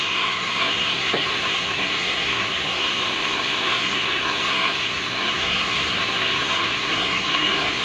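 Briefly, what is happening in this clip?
Sawmill band saw cutting a rubberwood cant lengthwise into boards: a continuous, even sawing hiss of the blade through the wood over a steady machine hum.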